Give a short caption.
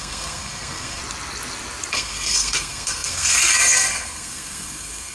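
A steel slotted spoon clinks sharply against an enamel frying pan several times as sago balls are turned and lifted out of the hot oil, over faint sizzling of the frying.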